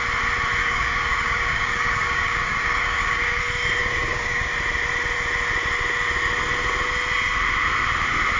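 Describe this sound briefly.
Corded electric drill running steadily, turning a mixing paddle through thick two-part joint sealant in a metal pail.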